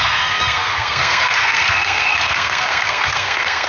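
Indoor volleyball rally ending in a point, heard in a large echoing gym: players calling out, shoes squeaking on the court, then scattered clapping from about one and a half seconds in.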